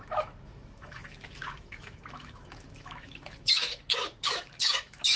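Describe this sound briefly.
Hand-poured water trickling and splashing in a plastic basin while a baby monkey is bathed, broken by short, shrill monkey squeals.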